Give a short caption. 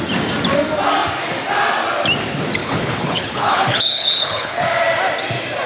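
Game sound from a basketball game in a gym: a basketball bouncing on the hardwood court again and again, over a steady background of crowd and player voices.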